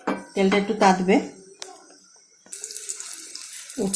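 Hot oil in a frying pan sizzling as slices of bitter gourd are dropped in. The steady hiss starts about two-thirds of the way through.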